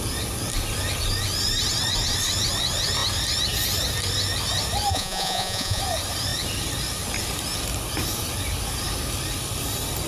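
Birdsong over a steady low outdoor background: a fast trill of high, repeated down-slurred chirps for a few seconds, then a few short whistled notes about halfway through.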